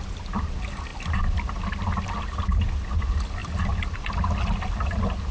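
Water trickling and lapping around a kayak as it is paddled, with small drips and splashes and a louder swell twice, under a low rumble.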